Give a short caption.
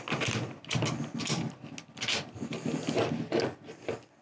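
Metal tool parts being handled and fitted together: a run of irregular knocks and clicks as a crimping die adapter is picked up and seated onto a battery-powered hydraulic crimping tool.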